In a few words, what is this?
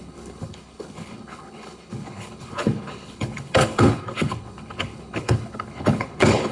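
armrest lid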